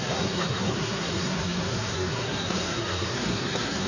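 Steady low hum of an engine running on board a moored fishing boat, even and unchanging.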